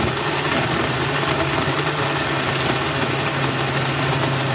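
Countertop jug blender running steadily at full speed, churning a milky pineapple drink mix with ice cubes in it.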